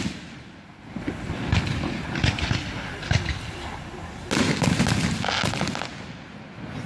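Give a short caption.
Aerial fireworks shells bursting one after another, each sharp bang trailing off in a rolling echo, with quick runs of smaller pops in between.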